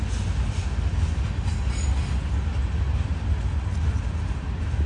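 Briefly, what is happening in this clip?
Norfolk Southern freight train cars rolling past at close range: a steady low rumble of wheels on rail.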